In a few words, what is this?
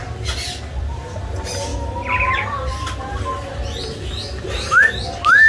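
bird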